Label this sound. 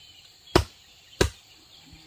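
knocking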